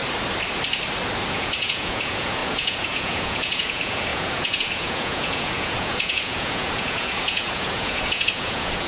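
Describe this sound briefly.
Insects chirping outdoors.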